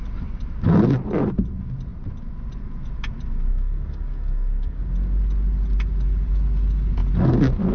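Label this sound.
windshield wiper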